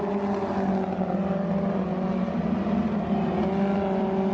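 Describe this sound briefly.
Dirt-track thunder cars racing, several engines running at once. Their pitch rises and falls in overlapping waves as the cars accelerate and lift around the oval.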